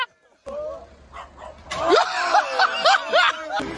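Men's voices letting out short, sharply rising yelps and laughs in quick succession, with wind rumbling on the microphone. The sound cuts out briefly just after the start.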